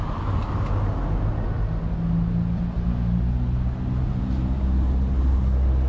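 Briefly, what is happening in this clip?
Street traffic noise with a motor vehicle's engine running as a steady low rumble.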